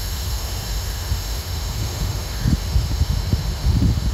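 Steady hiss of falling rain over a low rumble, with a few soft low thumps about two and a half to four seconds in.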